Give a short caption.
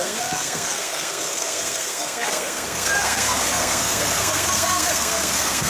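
Steady rushing hiss of a fire hose spraying water over the low hum of a fire engine.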